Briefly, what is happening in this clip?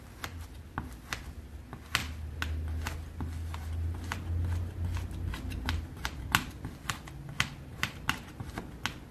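Steel palette knife cutting and pressing through frozen acrylic paint.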